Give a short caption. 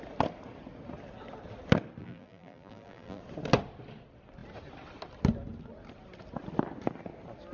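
Hard rubber lacrosse balls striking the rink boards and the goalie's pads and stick during a shooting drill.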